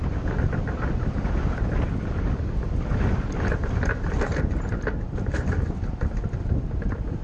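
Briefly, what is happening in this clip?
Ford shuttle bus on the move, heard from inside: a steady low engine and road rumble with many small rattles and clicks.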